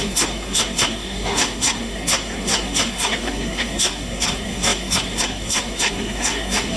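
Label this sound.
welding arc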